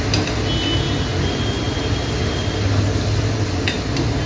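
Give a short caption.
Medu vadas deep-frying in hot oil, a steady sizzle and bubbling, with a few short clicks of a perforated steel slotted spoon against the steel pan as the vadas are turned and lifted out.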